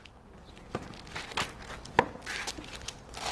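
A short rally: three sharp knocks of racket strings on ball and ball on asphalt, about half a second in, just under one and a half seconds in, and the loudest about two seconds in.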